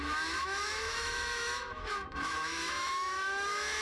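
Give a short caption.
Aston Martin DB9's V12 engine, fitted with equal-length headers, sports catalysts and a performance exhaust, heard close to the tailpipes as the car accelerates away. The revs climb in long sweeps, broken by a few short dips where it changes up a gear.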